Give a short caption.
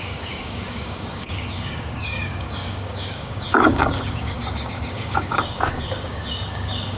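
Songbirds singing in the background, short runs of rapid high notes repeated over and over, over a low steady hum.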